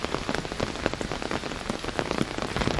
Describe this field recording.
“Posting postcards, day 1 of phase 3, at the time of covid19” Soundwalk, Chapter CVIII of Ascolto il tuo cuore, città. I listen to your heart, city. Monday, June 15th 2020. Walking to mailbox to post postcard, San Salvario district, Turin, ninety-seven days after (but day forty-three of Phase II and day thirty of Phase IIB and day twenty-four of Phase IIC and day 1st of Phase III) of emergency disposition due to the epidemic of COVID19. Start at 8:19 p.m. end at 8:40 p.m. duration of recording 20’39”, As binaural recording is suggested headphones listening. The entire path is associated with a synchronized GPS track recorded in the (kml, gpx, kmz) files downloadable here: This is the first day and first recording of Phase III of the COVID-19 emergency outbreak.